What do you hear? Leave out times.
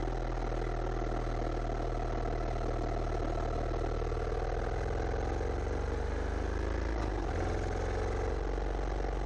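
Yamaha SR400's air-cooled single-cylinder four-stroke engine running while the bike is ridden.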